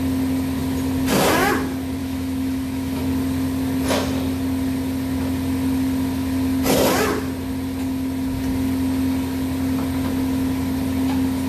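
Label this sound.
tools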